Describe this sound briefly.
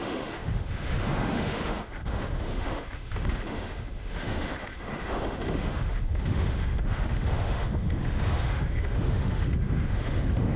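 Wind buffeting a GoPro's microphone during a ski run, with the skis hissing and scraping across the snow in a series of turns.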